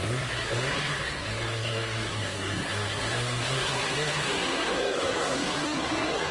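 BMW Z4 M Coupe's 3.2-litre S54 straight-six, the E46 M3 engine, running and revving as the car pulls away, its note rising about two-thirds of the way through and falling again.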